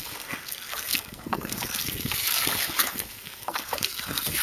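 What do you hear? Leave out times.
Water splashing and rushing against the hull of a small boat moving through shallow floodwater, with wind buffeting the microphone. The level swells and dips unevenly.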